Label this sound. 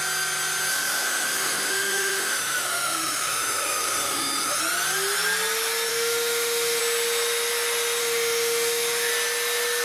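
trim router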